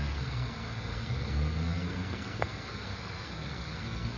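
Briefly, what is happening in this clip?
Scattered small metallic clicks and clinks of a jackhammer chisel bit being handled.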